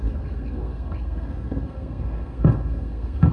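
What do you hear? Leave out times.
A volleyball being hit and bouncing.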